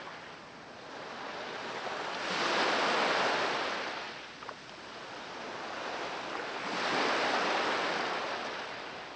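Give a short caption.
Black Sea surf.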